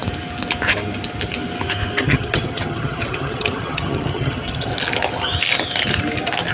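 Irregular run of light clicks and clatter, like small hard objects being handled, with one sharper click about two seconds in and a busier patch near the end, over a faint steady hum.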